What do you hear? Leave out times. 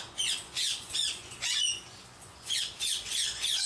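Parrots squawking.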